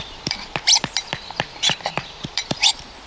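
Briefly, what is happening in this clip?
Metal pestle knocking and scraping in a metal mortar and the mortar tapping against a steel plate as chilli-garlic paste is emptied out.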